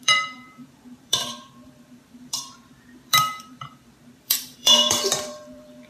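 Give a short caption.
Metal spoon and fork clinking against each other and against a glass baking dish as stuffing is spooned into round courgettes: scattered single clinks that ring briefly.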